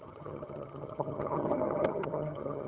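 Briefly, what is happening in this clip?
Underwater breathing of the person filming.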